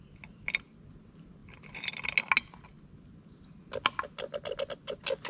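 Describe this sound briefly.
A squirrel gnawing and cracking a nut shell.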